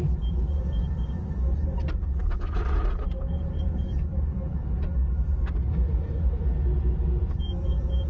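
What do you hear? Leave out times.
Compact tractor engine running steadily with a deep, low rumble, driving a hydraulic post-hole auger as it bores into soil.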